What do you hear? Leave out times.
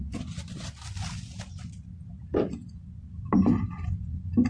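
Wooden cutting board and a small kitchen knife being handled and set down: a series of light knocks and clacks.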